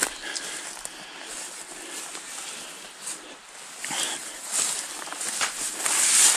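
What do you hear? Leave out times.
Long grass and toetoe stems brushing and crackling against clothing and the camera, with footsteps, as someone walks through tall grass.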